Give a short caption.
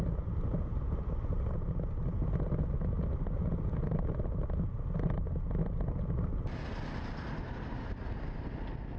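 Steady wind rumble and engine noise picked up by a camera on a moving motorcycle, heaviest in the low end.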